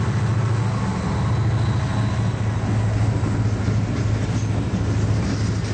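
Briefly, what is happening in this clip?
Freight train's diesel locomotives approaching and passing close by with a steady low engine drone.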